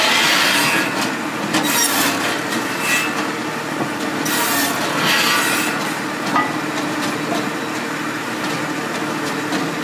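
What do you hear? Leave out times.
Posch SmartCut 700 automatic gravity-fed circular firewood saw running steadily while its blade cuts a log into rounds.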